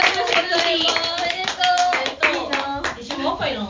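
Several young women clapping their hands, with excited voices over the claps. The clapping dies away near the end.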